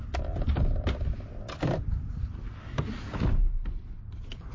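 Rear seat of a Ram 3500 Mega Cab being folded down by hand: a few clicks and knocks as it is worked, then a heavy thud about three and a half seconds in as the seatback drops flat.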